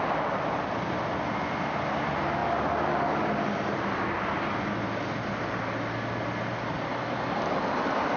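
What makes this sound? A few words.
asphalt paver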